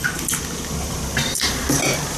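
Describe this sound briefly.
Tableware being handled and stacked: a metal spoon clinking against a ceramic bowl.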